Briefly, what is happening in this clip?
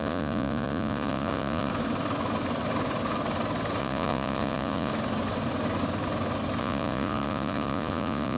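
Borewell drilling rig's engine running steadily as it drills, a constant loud machine drone with no change in pitch.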